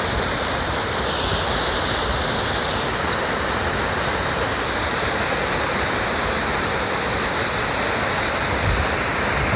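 Partly frozen mountain creek running and splashing over rocks between shelves of ice: a steady wash of water. Wind buffets the microphone near the end.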